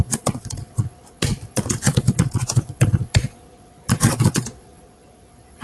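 Typing on a computer keyboard: a fast run of keystrokes for about three and a half seconds, then after a short pause a few more keystrokes.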